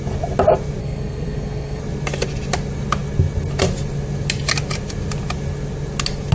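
Plastic clicks and taps of a Xiaomi Redmi 2 smartphone being handled: battery fitted and back cover pressed and snapped into place against a tabletop. The clicks come irregularly, with louder ones about half a second in and past the middle, and a knock near the end.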